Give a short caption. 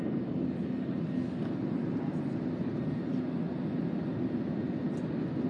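Steady cabin noise of a Volaris Airbus A320-family jet climbing after takeoff: an even roar of the engines and rushing air, heard from inside the cabin, with a faint steady hum in it.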